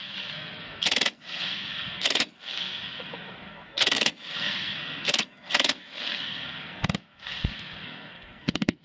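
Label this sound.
machine gun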